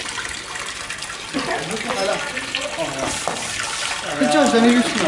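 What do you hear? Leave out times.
Long-handled floor brush scrubbing a wet tiled floor in quick, even strokes.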